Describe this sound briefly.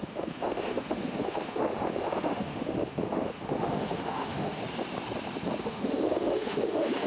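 Ocean waves breaking and washing over boulders at the shoreline, with wind buffeting the microphone.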